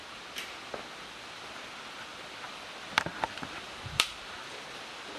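A few sharp clicks or taps over a steady background hiss, the two loudest about three and four seconds in.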